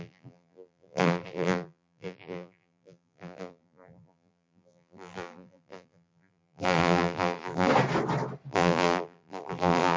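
Metal card-box tins and boxes being picked up and set down on a glass counter: scattered knocks and clunks, then a louder, denser run of clattering and handling noise over the last three seconds.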